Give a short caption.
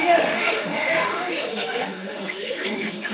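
Several voices calling and talking over one another, from football players on the pitch and spectators at the rail, with no single voice standing out.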